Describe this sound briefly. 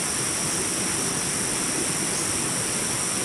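Steady, unbroken insect chorus, a high shrill trill over a faint hiss of outdoor ambience.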